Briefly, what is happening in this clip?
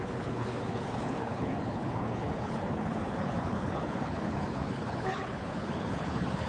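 Busy city street noise: a steady rush of road traffic with car engines, mixed with people's voices.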